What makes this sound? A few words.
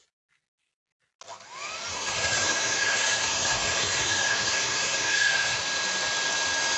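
electric mixer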